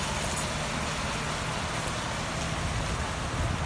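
Steady low rumble of idling vehicle engines and road traffic.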